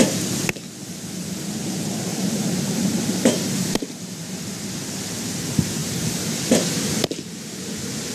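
Baseball smacking into a catcher's mitt three times, about three seconds apart, each sharp pop coming about half a second after a softer whoosh of the incoming pitch.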